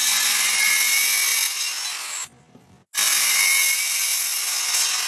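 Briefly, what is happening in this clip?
Festool HK 85 circular saw cutting along a guide rail through a thick wooden slab.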